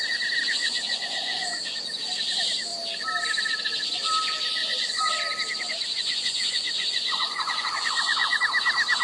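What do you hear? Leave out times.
Nature ambience: a steady high insect chorus with repeated fast trilling calls, short clear bird whistles and a few quick chirps.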